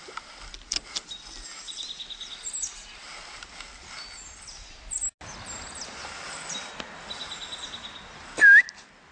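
Small birds chirping and trilling over a faint, steady outdoor hiss. Near the end comes one brief loud cry with a sharp bend in pitch.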